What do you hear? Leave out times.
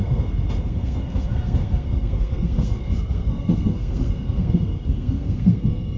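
Seoul Subway Line 1 train running, heard from inside a crowded car: a steady low rumble of the wheels on the track, with scattered clicks and a faint steady high whine.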